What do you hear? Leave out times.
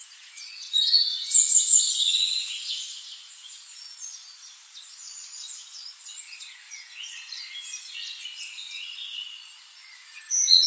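Birds chirping and calling over outdoor ambience.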